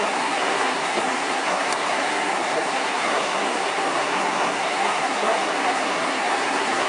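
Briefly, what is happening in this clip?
River water rushing over rocks and through shallow rapids: a steady, even rush with no pauses.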